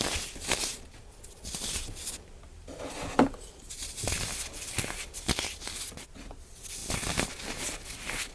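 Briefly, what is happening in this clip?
Hands crushing and crumbling dried baking-soda blocks moulded as soap bars, with continuous crunching and crackling and powder falling onto a heap of loose baking soda. Sharper cracks come now and then.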